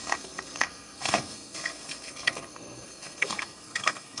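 Irregular crisp crackles and clicks from crunchy deep-fried chicken rib-frame pieces being picked over on a plate, with crickets chirring steadily behind.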